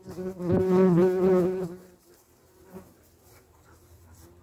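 A flying insect buzzing close by for about two seconds, its pitch wavering as it moves, with one sharp tap less than a second in.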